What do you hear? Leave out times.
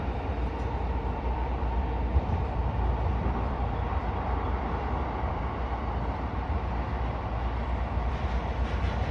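Tokyo Metro 16000-series electric subway train running through a tunnel, heard from the driver's cab: a steady rumble of wheels on rail, heaviest in the bass.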